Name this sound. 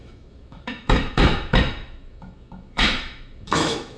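kitchen utensils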